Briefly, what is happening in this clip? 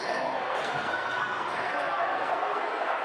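Live high school basketball game in a large gym: a ball bouncing on the hardwood and the game's knocks over a steady hubbub of crowd voices.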